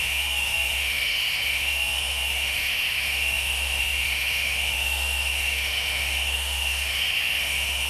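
Porter Cable 7424XP dual-action polisher with a 4-inch foam pad running steadily against car window glass, a constant high whine over a low hum. It is working an abrasive water spot remover into the glass to take off water spots and road film.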